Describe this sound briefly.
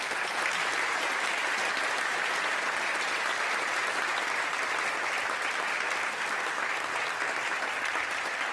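Audience applauding.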